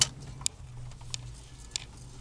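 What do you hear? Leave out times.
A 2000 Chevy Silverado's 4.8-litre V8 and its exhaust heard from inside the cab.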